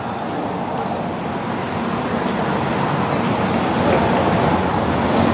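Small birds chirping: a string of short, high chirps, about two a second, some overlapping, over a low, steady hum of street noise.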